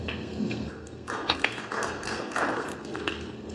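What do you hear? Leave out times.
Snooker balls clicking.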